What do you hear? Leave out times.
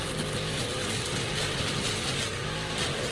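A small petrol engine running steadily at a fairly constant speed.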